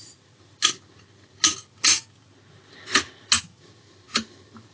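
Short, sharp metal clicks and taps, about six spaced irregularly, as an air rifle's valve body is handled and pushed into the action block by hand.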